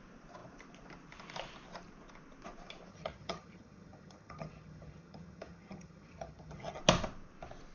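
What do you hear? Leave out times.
Plastic parts of a Teenage Engineering PO-80 Record Factory kit being handled and snapped into place: scattered clicks and knocks.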